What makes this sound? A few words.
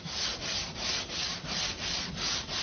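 sanding block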